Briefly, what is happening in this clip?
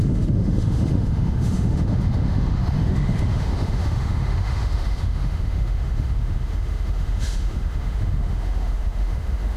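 A vehicle driving, with a steady low rumble of engine and road noise.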